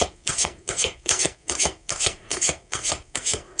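Tarot cards being shuffled by hand: a steady run of crisp card slaps, about four a second.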